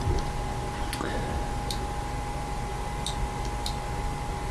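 Computer mouse button clicking four times, unevenly spaced, over a faint steady hum.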